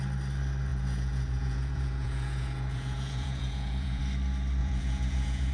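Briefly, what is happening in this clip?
Small ride-on tandem vibratory road roller's diesel engine running steadily at a constant speed.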